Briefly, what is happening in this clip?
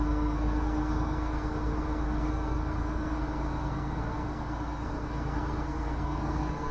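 Detroit Diesel engine in a Freightliner truck, heard from inside the cab, pulling away and accelerating up through the gears of a 13-speed transmission.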